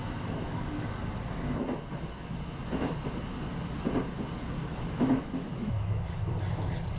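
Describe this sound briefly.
Sunrise Express sleeper train running, heard inside the carriage: a steady low rumble of wheels on rail and body noise.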